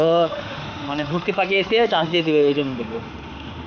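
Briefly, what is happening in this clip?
Tractor diesel engine running steadily close by.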